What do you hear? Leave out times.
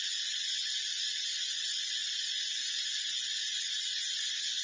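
A steady, unchanging high-pitched hiss.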